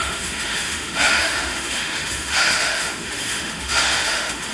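A person breathing heavily close to the microphone, a breath about every second and a third, over a steady low rumble.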